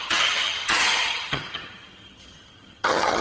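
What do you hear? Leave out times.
Club hammer striking a steel pry bar wedged at the lock edge of a steel security door, in a leverage attack meant to force the bolt out of its keep.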